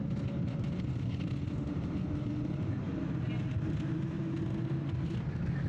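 Inside a moving passenger van: a steady drone of engine and road noise, with a faint engine whine over it.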